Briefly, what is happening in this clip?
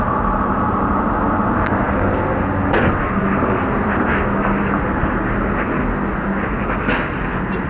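Steady city street traffic noise picked up by a small USB spy camera's built-in microphone.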